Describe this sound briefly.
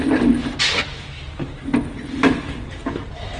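Socket wrench breaking loose the tight cylinder head bolts of a Peugeot 309 GTI 1.9 engine.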